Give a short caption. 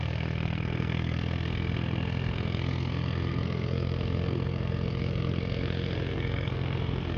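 Massey Ferguson 240 tractor's three-cylinder diesel engine running steadily under load, driving a mustard thresher through its PTO shaft while the thresher churns and blows out chaff.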